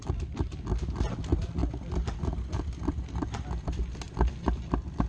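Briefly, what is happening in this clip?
Airsoft gunfire.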